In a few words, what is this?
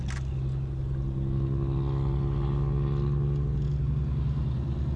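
engine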